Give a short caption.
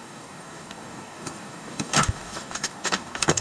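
Scattered, irregular metallic clicks and clinks from handling small steel parts: a drilled flat steel bar and small flanged steel nuts being fitted and knocked against a cast-iron bench vise.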